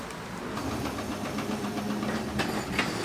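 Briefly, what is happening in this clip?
A Perley A. Thomas 900 Series streetcar rolling in along the rails toward a stop.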